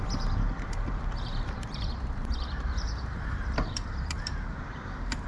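Birds calling in short repeated calls over a steady low rumble, with scattered light rattling clicks.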